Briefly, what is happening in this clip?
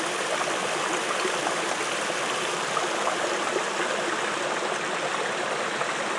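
Mountain stream water rushing and splashing over granite boulders in small cascades, an even wash with no tune or beat.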